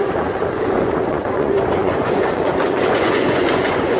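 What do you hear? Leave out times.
CBTU Série 900 electric multiple unit running along the line.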